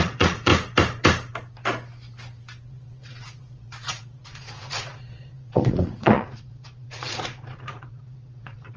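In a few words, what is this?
hammer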